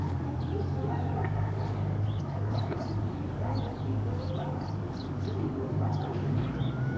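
Outdoor ambience: many short bird chirps, some sweeping downward, scattered over a low, steady hum.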